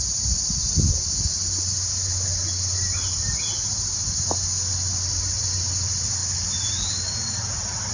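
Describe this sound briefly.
A steady high-pitched insect chorus, with a bird calling over it.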